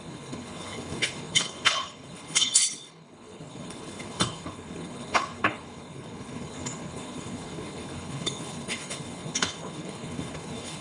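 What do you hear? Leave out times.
Irregular sharp metallic clinks and clanks of a steel wrench and jaws against a large lathe faceplate chuck as its jaws are adjusted, over a steady workshop hum.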